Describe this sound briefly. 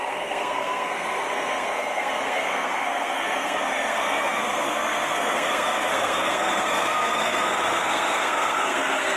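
Mainline diesel locomotive working at the head of a passenger train, its engine noise getting gradually louder with a whine that rises slowly in pitch.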